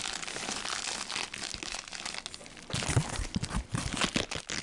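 Plastic packing material and bubble wrap crinkling and rustling as hands dig through a cardboard shipping box, with a few louder crackles in the second half.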